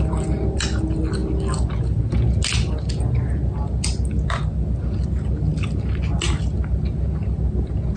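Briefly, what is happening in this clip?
Eating snow crab legs: chewing, with scattered sharp clicks and cracks as the shell is snapped and picked apart.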